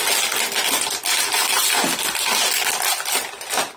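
Plastic cookie packet crinkling and crackling as it is pulled at by hand in an effort to tear it open without scissors.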